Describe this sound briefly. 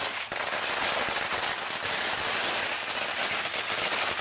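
A long string of firecrackers going off in a continuous, rapid crackle of sharp bangs, too fast to count.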